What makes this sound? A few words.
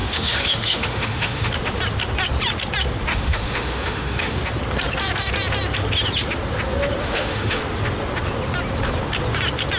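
weaver bird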